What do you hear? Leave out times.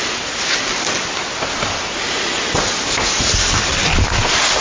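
Handling noises at an altar: a few light knocks as vessels such as the chalice are wiped and set down, with cloth rustling.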